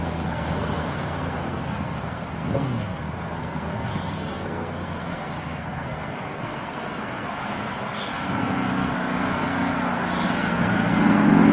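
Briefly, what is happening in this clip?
Road traffic.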